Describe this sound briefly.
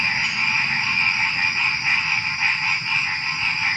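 A dense, unbroken chorus of many frogs croaking together, with crickets chirping in a steady high trill behind them.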